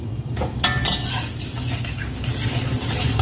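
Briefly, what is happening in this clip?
A steel spatula stirring and scraping in a steel kadai.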